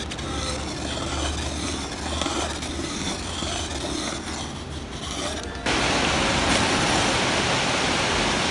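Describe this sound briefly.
Steady rain.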